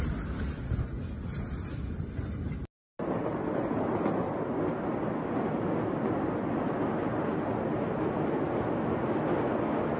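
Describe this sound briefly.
Steady rushing noise with no distinct bangs, like wind on a phone microphone filming the distant burning port.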